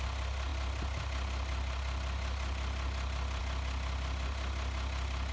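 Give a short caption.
International DT360 inline-six turbodiesel idling steadily, an even low rumble that holds the same speed throughout.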